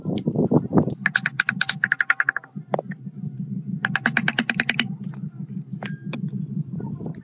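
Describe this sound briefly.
Ratchet wrench clicking rapidly and evenly in two runs.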